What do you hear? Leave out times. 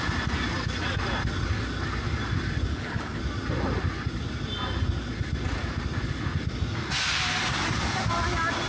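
Busy city-street ambience: steady traffic, passers-by talking, and footsteps on the pavement.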